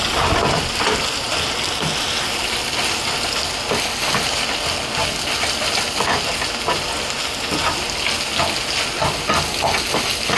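Mashed rohu fish roe frying in oil in a nonstick pan, a steady sizzle, while a wooden spatula scrapes and knocks against the pan as it is stirred. The sharper knocks come in a couple of bunches, one about a second in and several more in the last two seconds.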